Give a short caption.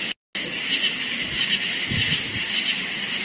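Night chorus of crickets: a dense, rapidly pulsing trill, with a higher chirring that comes and goes.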